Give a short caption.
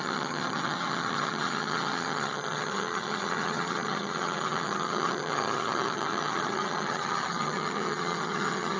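Small 50cc youth ATV engine held at high revs in a stationary burnout, its chained-down rear tire spinning on wet ground: the rev-limiter burnout.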